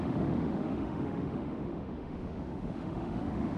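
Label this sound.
ocean waves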